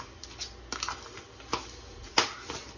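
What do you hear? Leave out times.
Safety seal being picked and peeled off the mouth of a new plastic spice shaker bottle: scattered crackles and sharp clicks.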